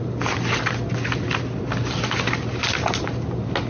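Paper rustling and crinkling as printed sheets are unfolded and handled, with a few sharper crackles about three seconds in.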